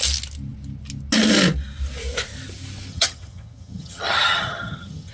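A person's non-speech vocal sounds: a loud, sharp, sneeze-like burst about one and a half seconds in, with shorter bursts around it, and a long breathy exhale near the end.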